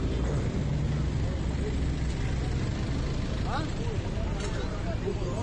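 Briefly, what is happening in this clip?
Steady low rumble of a running motorcycle engine and road traffic, with indistinct voices of bystanders in the background.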